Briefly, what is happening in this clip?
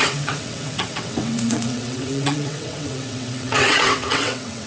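Ground beef and diced vegetables sizzling in a frying pan, with a wooden spoon stirring, breaking up the meat and scraping against the pan.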